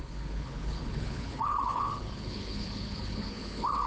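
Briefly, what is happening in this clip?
Caged zebra dove (perkutut) cooing.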